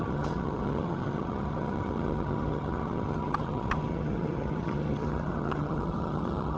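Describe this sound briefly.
Irisbus Cristalis ETB12 trolleybus standing with its electrics running: a steady electrical hum with a constant high whine.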